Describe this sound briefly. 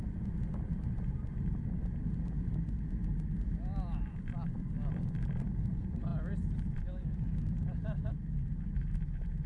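Wind rushing over a bicycle-mounted action camera's microphone during a downhill ride at about 30 km/h, heard as a steady low rumble.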